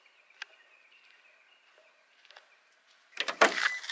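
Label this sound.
car warning beeper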